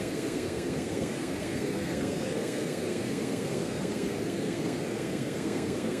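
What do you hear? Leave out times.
Steady rushing of a fast-flowing mountain river.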